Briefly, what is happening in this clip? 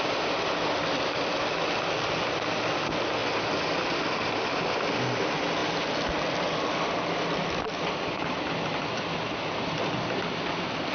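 Model trains running past on a layout: a steady hiss of wheels and motors on the track, with scattered sharp clicks.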